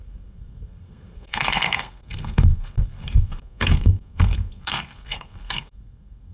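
Kitchen knife chopping shelled pistachios on a cutting board: a run of crunchy cuts, each with a dull knock of the blade on the board, about two a second, starting about one and a half seconds in and stopping about five and a half seconds in.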